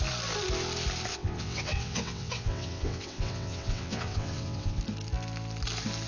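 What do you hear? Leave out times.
Egg and rice stir-frying in a hot iron wok: a steady sizzle, with frequent sharp clicks and scrapes of a metal ladle against the wok as the rice is stirred and tossed.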